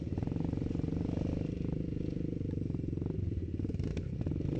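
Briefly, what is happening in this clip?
Kawasaki KLX 150's single-cylinder four-stroke engine running under a rider on rough, muddy trail, heard close up.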